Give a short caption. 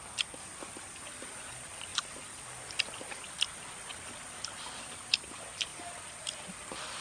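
Close-up eating sounds: a person chewing a mouthful of fried omelet.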